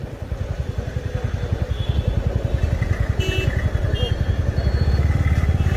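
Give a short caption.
A motorcycle engine running in stopped city traffic, with other vehicles honking.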